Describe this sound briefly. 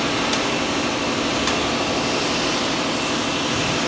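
Headstock-and-tailstock welding positioner's electric gear motors running with a steady hum as they turn a long welded steel frame.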